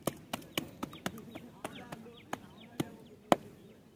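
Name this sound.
hands in mud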